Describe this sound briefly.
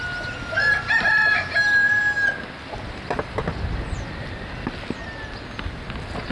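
A rooster crows several times, each crow a held, stepped call, with sharp clicks and knocks in between.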